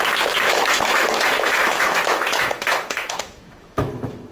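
Small audience applauding, dying away about three and a half seconds in, followed by a single thump.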